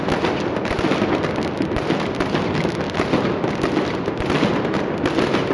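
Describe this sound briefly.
Dense, unbroken barrage of fireworks and firecrackers, with bangs and crackling overlapping without pause.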